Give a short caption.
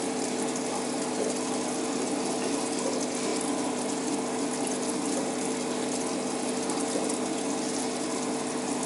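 Aquarium pump humming steadily over a constant rush of moving water, with a few small pops.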